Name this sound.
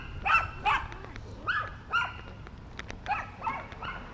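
dog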